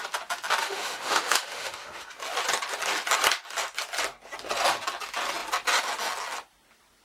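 Inflated latex twisting balloons rubbing against the fingers and each other as a balloon figure is squeezed and adjusted by hand, a busy scratchy rustle that stops suddenly about six and a half seconds in.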